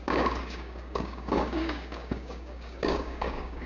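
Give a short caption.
Tennis ball struck by rackets in a baseline rally on a clay court.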